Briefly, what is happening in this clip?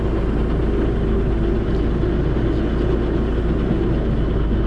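Septic vacuum truck's engine running steadily, driving the suction pump as the septic tank is pumped out.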